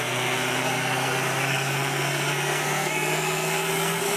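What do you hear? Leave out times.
Car engine revving up.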